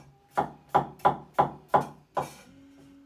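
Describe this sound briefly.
Chinese cleaver chopping green pepper on a wooden chopping board.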